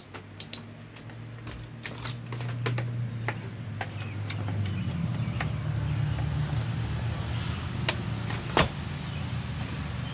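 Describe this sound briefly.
A phone handled and carried, with scattered clicks and knocks on the microphone.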